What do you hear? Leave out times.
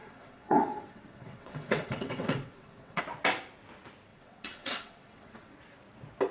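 Jars and a plastic container being handled on a kitchen counter: scattered sharp knocks as they are picked up and set down.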